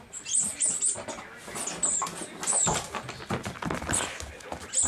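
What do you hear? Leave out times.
A puppy's claws clicking and skittering on a hard kitchen floor as it runs about, in quick irregular patters.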